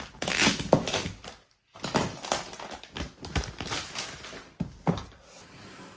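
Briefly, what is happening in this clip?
A corrugated cardboard shipping box being handled and opened by hand: knocks and thunks against the box and the floor, with long spells of tearing and crinkling as the tape and flaps are pulled.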